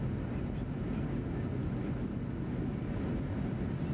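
Steady engine and airflow noise of a jet airliner, heard from inside the passenger cabin on final approach just before touchdown.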